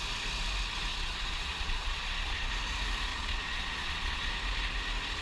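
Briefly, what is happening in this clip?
Kart engine running flat out at racing speed, recorded onboard, with other karts' engines close by. The engine note shifts in pitch a few times along the way over a constant low rumble.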